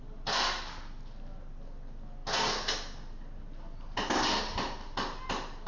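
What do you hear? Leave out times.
Airsoft gunfire in an indoor building.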